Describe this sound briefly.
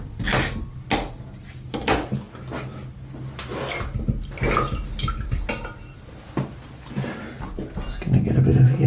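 Wooden-handled hake brushes and other studio items being picked up and set down on a work table.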